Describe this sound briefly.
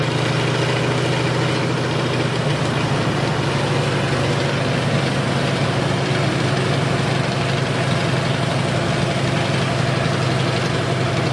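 Wright Continental R975 C4 nine-cylinder air-cooled radial engine of an M4A1 Sherman tank idling.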